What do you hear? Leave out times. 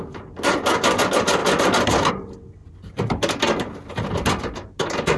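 Irregular runs of rapid clicking and clattering with knocks, from hand tools and the sheet-metal blower housing of a ducted air conditioner being dismantled.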